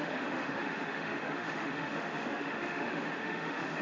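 Steady running noise heard from on board a KiHa 47 diesel railcar: its original DMF15HSA diesel engine and the wheels on the rails, with a brief knock at the very start.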